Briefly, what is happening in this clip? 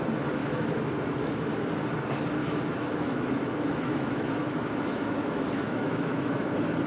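Belt-driven cottonseed oil mill machinery, with electric motors turning V-belts and pulleys that drive an oil expeller, running with a loud, steady drone and hum.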